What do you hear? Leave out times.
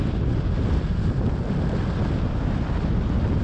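Steady low rumble of wind on the microphone and road noise from a moving car.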